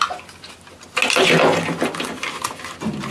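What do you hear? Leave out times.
Scattered clicks, clunks and knocks of a Honeywell gas control valve being spun off a water heater tank and the replacement threaded on by hand.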